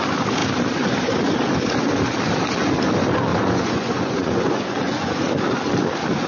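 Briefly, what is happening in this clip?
Water splashing and churning as a dense school of milkfish thrashes at the surface inside a netted fish pen, with wind buffeting the microphone.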